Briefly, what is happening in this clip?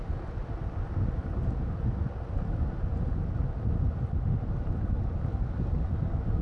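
Wind buffeting the microphone of a moving bicycle, with a steady low rumble of road and traffic noise.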